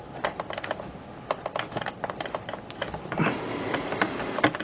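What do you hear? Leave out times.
Scattered small plastic clicks and taps.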